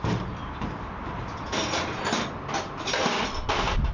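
Irregular clunks, rattles and scrapes of hands and tools working on a motorcycle's front end, coming thicker in the second half.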